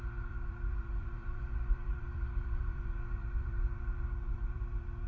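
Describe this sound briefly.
Steady low rumble with a constant hum of a few steady tones over it, unchanging throughout: ambient outdoor noise on the nest cam's microphone.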